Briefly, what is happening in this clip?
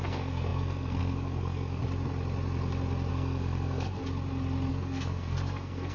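Diesel engine of a JCB 3DX backhoe loader running steadily, with a few sharp knocks over the top.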